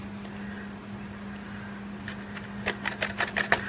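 A steady low hum, then in the last second and a half a run of light clicks and ticks from a small plastic jar of embossing powder and cardstock being handled on a craft table.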